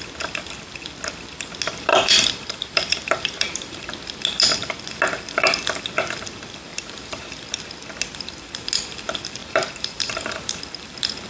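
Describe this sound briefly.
Scattered small clicks and light glassy ticks from a glass mug of water, irregular and spaced out.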